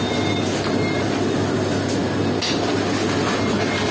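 A large paper chart being handled and hung on a whiteboard: faint paper rustling and one sharp click about two and a half seconds in, over a steady low background hum.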